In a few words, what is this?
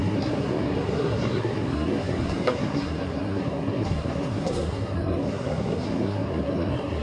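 traffic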